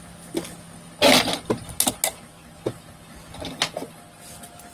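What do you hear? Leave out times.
Handling noise.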